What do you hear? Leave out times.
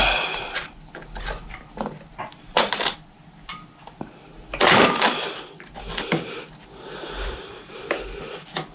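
Scattered light metallic clicks and scrapes of a screwdriver working at the throttle and governor spring linkage on a lawnmower carburettor.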